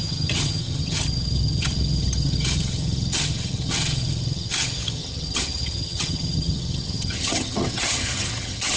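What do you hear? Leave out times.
Hand sickle cutting through leafy brush stems.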